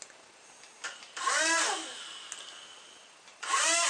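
The small electric propeller motors of a toy RC air boat whir in two short bursts about two seconds apart as the boat is steered. Each burst swells quickly and dies away.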